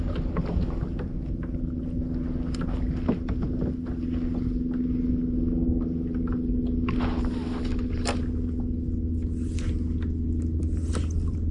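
Old Town BigWater ePDL kayak's electric pedal-drive motor running with a steady hum while the kayak moves, with a few short taps or splashes of water on the hull.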